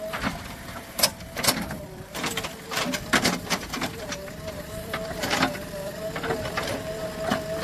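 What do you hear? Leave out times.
JCB 3DX Plus backhoe loader at work.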